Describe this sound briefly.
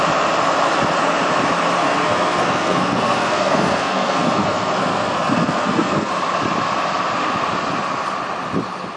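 School bus driving away, its engine and road noise running steadily and slowly growing fainter as it leaves.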